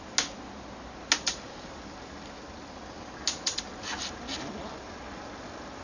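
A series of short, sharp clicks: one under half a second in, a pair about a second in, and a quick run of five or so around three and a half seconds in, over a faint steady background hiss.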